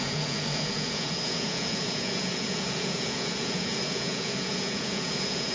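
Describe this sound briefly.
Turbomeca gas turbine engine running on a ground-run test stand: a loud steady rush with a high turbine whine.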